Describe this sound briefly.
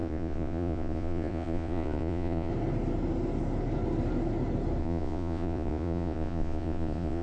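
Steady low rumble inside a double-decker bus standing at a stop.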